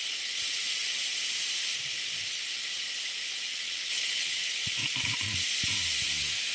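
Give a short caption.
Steady rushing of river water pouring over a small weir of rocks.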